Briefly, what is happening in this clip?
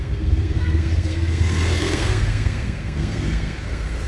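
Road traffic rumbling steadily.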